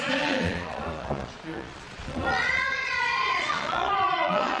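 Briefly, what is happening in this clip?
Young voices shouting and yelling over one another, with occasional thuds and slams of impacts.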